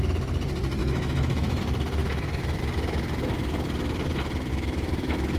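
Heavy-equipment diesel engine running steadily at a low, even speed while a load is lowered on the crane, with a few faint ticks.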